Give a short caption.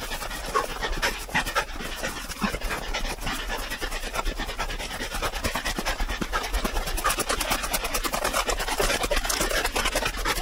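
Steady hard panting close to the microphone, with footsteps in snow.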